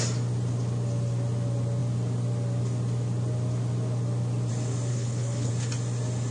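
Steady low hum of a running household appliance, unchanging throughout, with a faint wavering higher whine above it and a couple of faint ticks.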